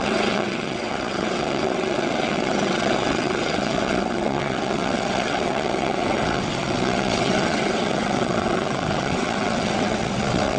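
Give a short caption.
A 1994 BK-117 twin-turbine helicopter hovering low: a steady turbine whine under the rapid beat of its main rotor.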